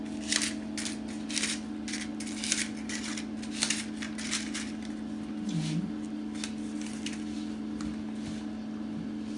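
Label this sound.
paper liners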